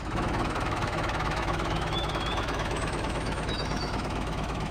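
A small machine running steadily with a fast rattle, cutting in abruptly.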